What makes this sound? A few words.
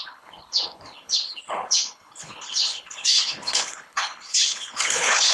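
monkey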